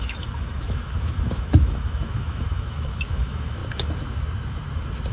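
Liquid laundry detergent poured from a plastic measuring cap into the water of a washer tub: faint soft squishy pouring and a few small clicks, with one small thump a little under two seconds in, over a low rumble.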